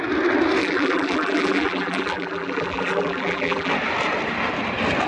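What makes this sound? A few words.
jet aircraft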